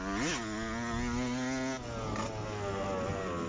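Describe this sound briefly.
Yamaha YZ125X's 125 cc single-cylinder two-stroke engine being raced hard.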